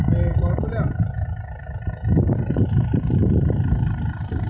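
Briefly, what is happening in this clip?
A small boat under way on a canal: a dense, uneven low rumble of wind buffeting the microphone over the boat's running noise, with brief faint voices.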